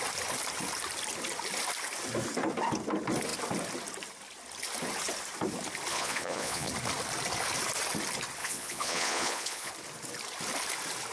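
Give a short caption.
Shallow water splashing and sloshing irregularly around hands and a rope at the bow of a metal boat, mixed with rustling handling noises of the rope and clothing.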